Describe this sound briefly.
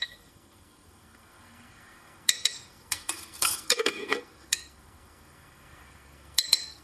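Kitchen utensils knocking and clinking against cookware, a pot and a glass mixing bowl.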